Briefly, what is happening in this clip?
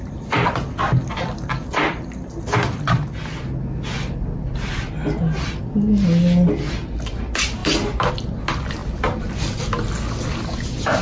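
Two plastic salad spoons tossing dressed penne with tuna in a bowl: soft wet squishing of the pasta, broken by irregular clicks and taps of the spoons against the bowl.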